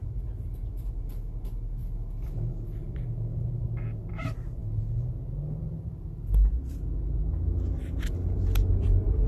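Low, steady rumble of a car's engine and tyres heard inside the cabin while driving, with scattered light clicks and a single low thump about six and a half seconds in.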